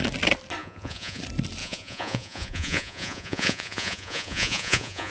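Plastic packaging and bubble wrap being crinkled and pulled at by hand, in irregular crackling rustles.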